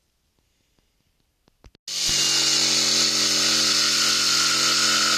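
Corded jigsaw cutting through a plywood sheet: a steady motor hum under a loud, high hiss of the blade. It starts abruptly about one and a half seconds in and runs on without a break.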